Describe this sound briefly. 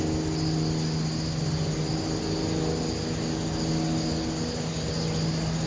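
Insects calling in a steady high buzz.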